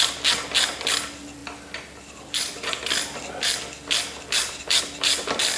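Hand socket ratchet clicking as it runs a connecting-rod cap nut down snug on a Ford Model T engine, in quick back-and-forth strokes of about three a second. There is a pause of about a second near the middle.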